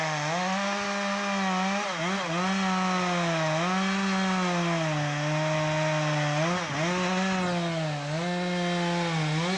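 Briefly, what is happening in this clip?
Husqvarna 372XP two-stroke chainsaw running at full throttle while cutting into a large log.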